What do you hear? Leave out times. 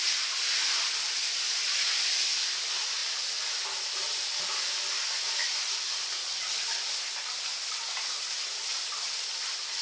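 Shower spray from a hand-held hose head running steadily over an alligator and the tiled floor of a bath: a continuous hiss of water that swells and eases slightly.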